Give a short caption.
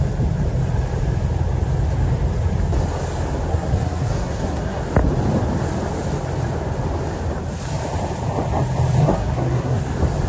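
Boat motor running steadily under heavy wind buffeting on the microphone.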